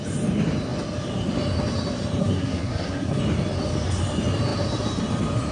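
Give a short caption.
CSX double-stack intermodal freight train rolling past.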